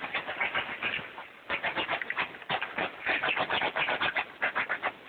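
Chihuahua digging at a soft bedspread to bury her bone, scratching and rustling the fabric in a fast, faint run of strokes, with a short break about one and a half seconds in.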